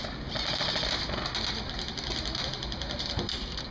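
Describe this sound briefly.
Airsoft electric guns (AEGs) firing full-auto bursts, several runs of rapid clicking.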